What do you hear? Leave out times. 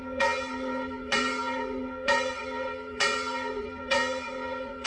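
Large church bell of about 330 kg, tuned to B-flat and cast by Karol Schwabe of Biała in the 1920s, ringing steadily.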